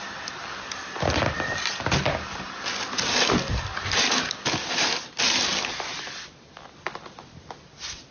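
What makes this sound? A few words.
clothing rustle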